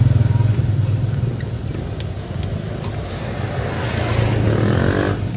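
A motor vehicle engine running nearby: loudest at the start, dying away, then swelling again about three and a half seconds in.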